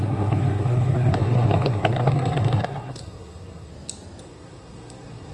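Sharp top-loading washing machine running: a steady motor-and-gearbox hum with a rattle of clicks as the pulsator turns in the tub, stopping suddenly about two and a half seconds in, followed by a few light clicks. The gearbox is turning the pulsator where the tub should spin, the fault that keeps the machine from spin-drying.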